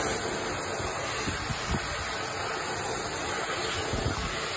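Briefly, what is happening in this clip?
Dyson Wash+Dry tap in use: water running quietly into the sink.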